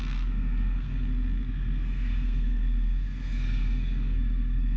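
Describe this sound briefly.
Honda motorcycle with a full aftermarket exhaust idling steadily with a deep, even low note.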